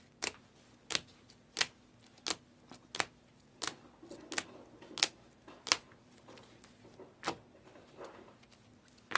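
2023-24 Panini Donruss trading cards flipped one at a time from the front of a hand-held stack to the back. Each card gives a short, sharp click, about a dozen in all at a steady pace of roughly one every two-thirds of a second.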